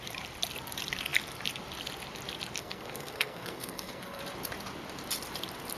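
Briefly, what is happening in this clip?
A dog chewing a raw chicken leg.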